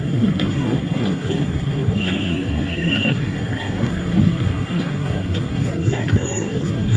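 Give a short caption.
Distant people talking over a steady low rumble, with a few faint clicks and brief high chirps.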